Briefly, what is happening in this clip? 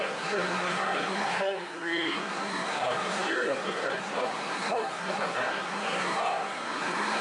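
Steady fan-like rushing with a constant low hum from running boiler-room equipment, with a man's voice talking over it.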